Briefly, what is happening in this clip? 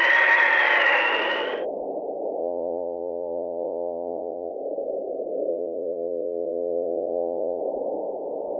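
Steady, muffled rushing noise with no pitch.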